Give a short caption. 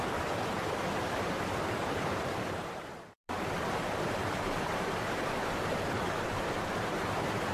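Steady rush of a waterfall and shallow river rapids: an even hiss of water with no distinct splashes.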